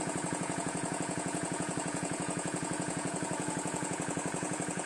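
Engine-driven water pump running steadily with a fast, even knocking beat as it pumps the pond dry.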